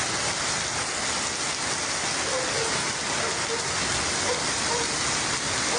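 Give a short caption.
Heavy downpour with floodwater rushing across a street: a steady, dense hiss of rain.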